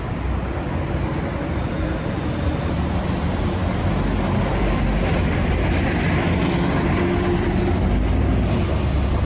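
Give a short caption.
City street traffic.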